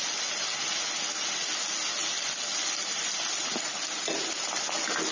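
Sliced onions and green capsicum sizzling steadily in hot oil in a wok as tomato sauce is spooned over them, with a few light clicks about three and a half seconds in and again near the end.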